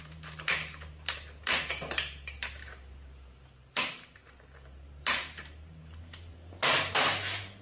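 Hand tools clinking and knocking as bolts are fitted to a motorcycle's plastic chain guard: a scatter of sharp metallic taps, the loudest two close together near the end, over a steady low hum.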